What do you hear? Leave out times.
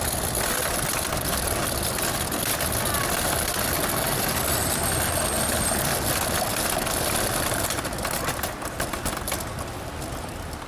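City street ambience: traffic going by and indistinct voices of passers-by, with scattered sharp clicks and knocks.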